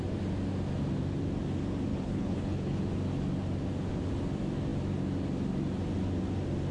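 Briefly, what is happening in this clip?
Twin engines of a Sea Ray 400 Sundancer cruiser running steadily at speed, a low, even drone over the rush of the wake water.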